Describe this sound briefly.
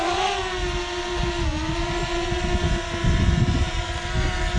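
Small quadcopter drone's propellers whining in a steady hum with many overtones.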